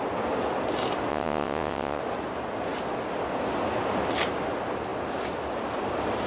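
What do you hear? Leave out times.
Heavy rain heard from inside the cabin, a steady dense hiss with a few sharper hits scattered through it, which may be hail mixed in with the rain.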